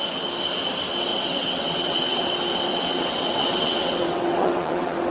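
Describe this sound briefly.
E7 series Shinkansen train creeping into a station platform.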